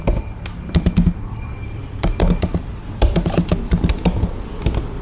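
Computer keyboard typing in several short bursts of keystrokes with brief pauses between them.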